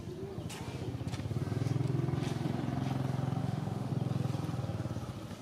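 A motor vehicle engine passing by: a steady low hum that builds about half a second in, is loudest around the middle, and fades away near the end. A few faint sharp ticks sound over it.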